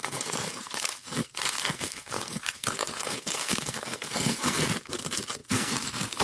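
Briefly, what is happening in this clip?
Bubble wrap and plastic packaging crinkling and crackling as it is handled and folded around small packets, with tape being torn from a handheld dispenser.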